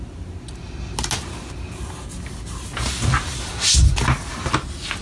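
Hands working with a spiral-bound planner and sticker sheets: light clicks, taps and paper rustling. A louder rustle and bump about four seconds in as the planner is turned around on the table.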